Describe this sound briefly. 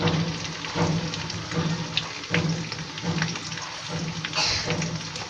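Hilsa fish pieces frying in hot mustard oil in a wok: a steady sizzle crackling with many small pops.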